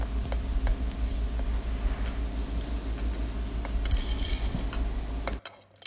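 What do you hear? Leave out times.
Roasted dal, pepper and coriander seeds being pushed off a plate by hand and falling into a stainless-steel mixer-grinder jar.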